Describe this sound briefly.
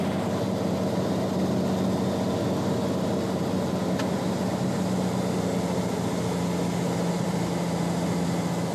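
Light propeller plane's engine droning steadily, heard from inside the cabin during the approach and landing.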